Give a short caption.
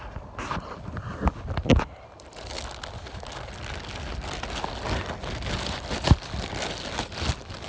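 Phone-microphone handling noise with knocks, clicks and crinkling plastic.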